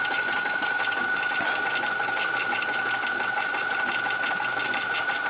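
Early-1980s Hitachi top-load VCR mechanism running in play with a steady motor whine over fine rapid whirring, then a couple of clicks near the end. The tape is not advancing, which the owner puts down to a missing or failed capstan drive belt.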